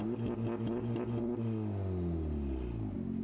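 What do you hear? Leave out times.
A Skoda Octavia's 1.8 turbo four-cylinder engine, breathing through a resonator-delete exhaust, revs up hard as the car pulls away on packed snow.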